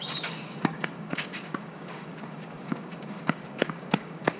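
Tennis rally on a clay court: a string of sharp knocks from racket strokes on the ball and ball bounces, with footsteps on the clay.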